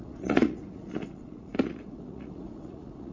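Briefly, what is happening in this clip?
Short crunches of chalky white dirt chunks bitten from shot glasses, with sharp knocks of a small glass against the tray. They come in an uneven run of about eight.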